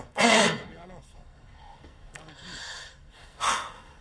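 A man's gasps and breaths, without words. A loud breathy gasp with a short voiced edge comes about half a second in, softer breathing follows through the middle, and another sharp breath comes near the end.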